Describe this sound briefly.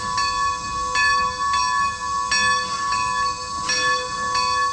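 Steam locomotive's bell rung steadily, stroke after stroke, its tone ringing on between strokes, over the low rumble of the moving engine.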